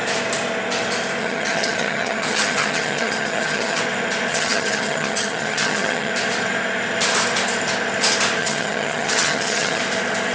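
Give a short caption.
Metal lathe running with a steady gear whine while a boring bar makes a roughing cut inside a sprocket's bore, opening it up for a shrink fit.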